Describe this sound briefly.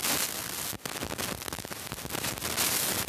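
Loud, steady rushing noise on the recording, broken by frequent crackles, like wind buffeting the microphone.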